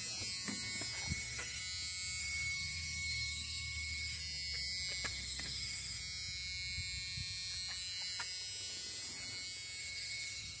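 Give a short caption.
Steady electrical buzz inside an older pickup truck's cab, with a low steady rumble beneath it, with a few faint knocks and handling noises.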